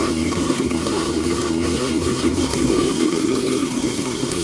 Sound effects > Objects / House appliances
Malfunctioning bathroom ceiling fan Recorded using Voice Memos on iPhone Recorded January 9, 2021 in an apartment in South Philadelphia